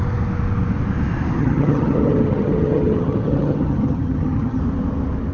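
Wind buffeting the microphone as a steady low rumble, with a faint engine drone swelling and fading in the middle.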